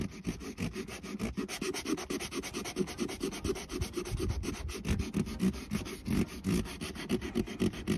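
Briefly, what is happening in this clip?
Hand sanding of a fibreglass boat hull's gelcoat with a small folded piece of sandpaper.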